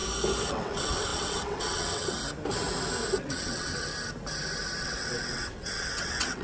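Automatic coffee machine dispensing frothed milk into a mug: its pump and milk frother run with a steady hiss that breaks off briefly about once a second.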